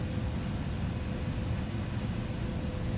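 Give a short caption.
Combine harvester running steadily while its corn head gathers standing corn stalks: a constant low machine drone with a thin steady whine.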